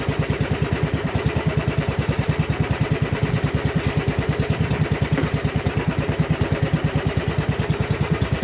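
Small boat engine of a bangka fishing boat running steadily, with an even, rapid chugging pulse.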